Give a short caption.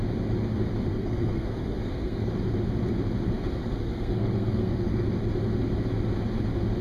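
Engine and propeller of a Thrush crop-dusting plane heard from inside the cockpit: a steady, loud drone.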